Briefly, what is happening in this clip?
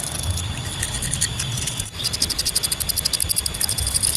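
Insects chirping and trilling in several high, steady tones.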